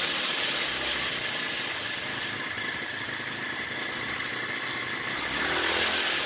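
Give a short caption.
Small 49cc four-stroke bicycle engine running and being revved with the twist throttle, swelling up and back down several times.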